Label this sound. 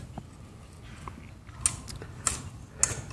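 hand winch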